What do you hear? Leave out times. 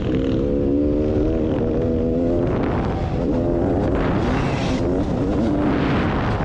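2016 Beta 300RR two-stroke dirt bike engine running under riding load, its pitch rising and falling with the throttle. Heavy wind rush over the microphone underneath.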